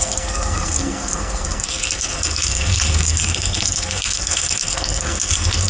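Filled crepe parcels frying in cooking oil in a pan: a faint sizzle with scattered crackles, louder from about one and a half seconds in.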